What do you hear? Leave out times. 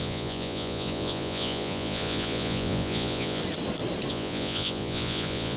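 Outdoor nature ambience: a steady hiss with a faint high insect whine and a few scattered light clicks and taps.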